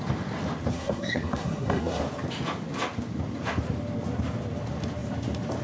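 Aoi Mori Railway electric train running, heard from the driver's cab: a steady low rumble of wheels on rail, broken by irregular clicks and knocks. A faint steady hum joins about three and a half seconds in.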